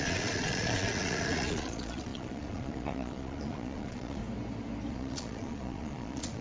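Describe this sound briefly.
Kitchen scissors snipping fresh herbs, heard as scattered faint clicks.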